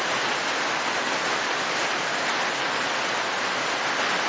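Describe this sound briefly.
Steady rain falling, an even hiss that never changes.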